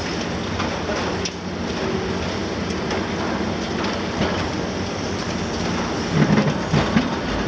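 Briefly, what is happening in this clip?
Diesel engines of demolition excavators running steadily, including a Liebherr 954 long-front high-reach machine, under continuous crunching and crackling of concrete and masonry being broken and dropping as rubble.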